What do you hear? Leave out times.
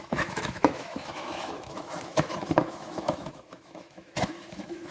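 Rustling and tearing of the thin foam wrap being pulled off a plastic HO scale well car, with light clicks and taps as the car is handled and set down on a desk.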